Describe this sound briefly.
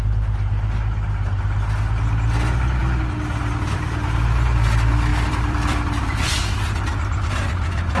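Dump truck engines running as the trucks drive past on a dirt track, with tyre and road noise.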